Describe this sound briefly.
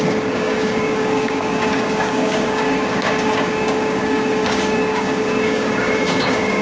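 Steady low electrical hum with a few faint higher whines, broken by a handful of short, light clicks and taps.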